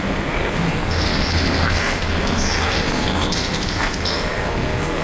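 Steady wind rumbling on the microphone, with small birds chirping a few times in the background.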